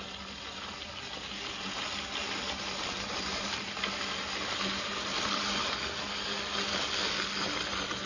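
Mammotion Luba AWD 3000 robotic lawn mower running as it mows, a steady low hum from its motors under an even hiss, growing gradually louder as the mower comes closer.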